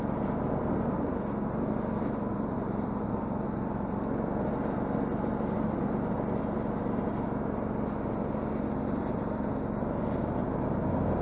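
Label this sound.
snowmobile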